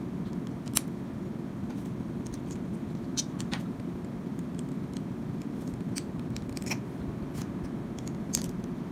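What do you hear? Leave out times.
Small plastic building bricks and pins clicking as they are snapped together by hand: about half a dozen short, sharp clicks at uneven intervals over a faint steady hum.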